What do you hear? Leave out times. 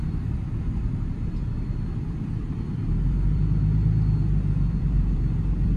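Cummins 6.7 turbodiesel of a 2012 Ram 5500 running under way, heard from inside the cab together with road noise as a steady low rumble.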